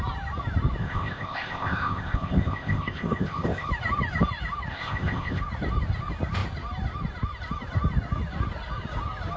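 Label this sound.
siren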